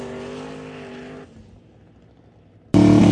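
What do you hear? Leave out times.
Drag cars' engines revving hard for burnouts, with tyre spin.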